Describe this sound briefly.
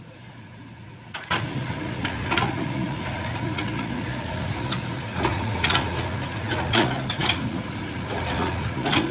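JCB 3DX backhoe loader's diesel engine running steadily under load while the backhoe bucket digs and scrapes soil, with frequent knocks and clanks from the bucket and arm.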